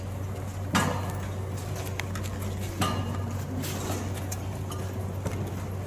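Three sharp clinking knocks, each ringing briefly, spaced about two seconds apart, over a steady low electrical hum.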